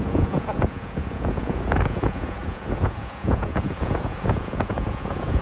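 Tractor engines running across an open field, with gusty wind buffeting the microphone in irregular knocks and rumbles.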